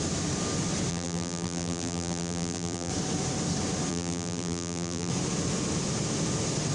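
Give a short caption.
Mario Costa fabric brushing machine running: a loud, steady mechanical drone with a faint high whine in it.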